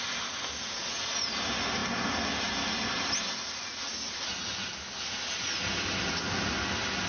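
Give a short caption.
Sheet-metal laser cutting machine at work: a steady loud rushing noise.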